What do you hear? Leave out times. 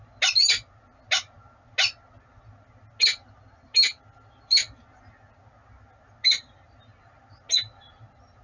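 Peregrine falcon calling loudly, close to the microphone: a few short, harsh calls.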